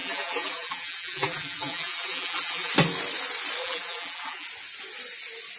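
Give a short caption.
Raw green mango slices frying in hot mustard oil in a karahi.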